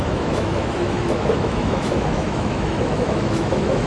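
Elevated subway train running on the steel structure overhead: a loud, steady rumble.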